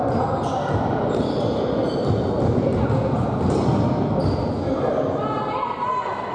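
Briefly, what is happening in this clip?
Sounds of a youth basketball game in a gym: many voices calling and shouting, echoing in the hall, with short squeaks of sneakers on the hardwood court.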